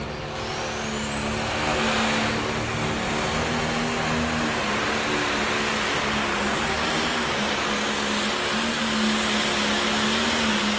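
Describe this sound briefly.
Turbocharged diesel engine of a Super Farm pulling tractor running at full throttle under load as it drags the pulling sled.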